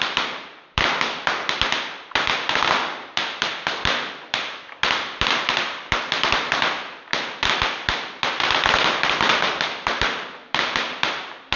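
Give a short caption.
A long string of firecrackers going off in a rapid, irregular crackle of sharp bangs, coming in dense clusters with brief let-ups, echoing in a large hall.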